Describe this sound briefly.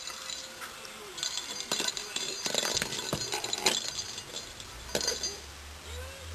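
Bell inside a perforated plastic cat ball jingling and rattling as a kitten bats and chases it.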